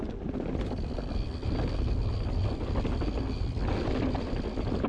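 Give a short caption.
Mountain bike ridden fast down a dirt forest singletrack, heard from a camera on the rider: wind rumbling on the microphone over tyre noise and the rattle of the bike.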